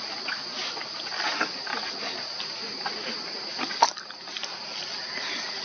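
Insects droning steadily at a high pitch, with scattered soft clicks and one sharp click about three and a half seconds in.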